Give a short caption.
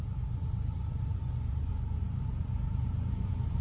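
Approaching freight train led by GE ES44AC diesel locomotive NS 8103: a low engine rumble growing steadily louder as it nears.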